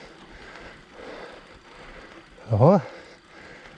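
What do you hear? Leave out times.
A mountain bike rolling along a dirt and grass trail, heard as a steady low noise.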